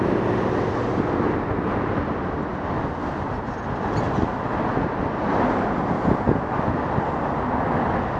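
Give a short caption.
Traffic noise from passing cars mixed with wind rushing over a microphone carried on a moving bicycle.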